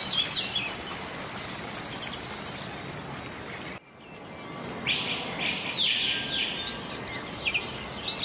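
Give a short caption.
Mixed chorus of small wild birds chirping and trilling over outdoor background noise, with a lower sliding call early in the chorus.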